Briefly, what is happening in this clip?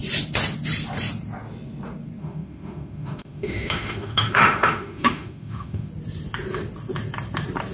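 Kitchen handling sounds.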